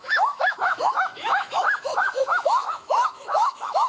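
A child's voice making rapid, repeated high cries, about three to four a second, each rising and then falling in pitch, running together like laughter.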